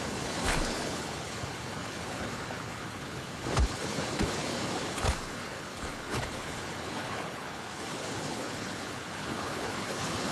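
Steady wash of ocean surf, with about five sharp thumps in the first six seconds, the loudest near the middle.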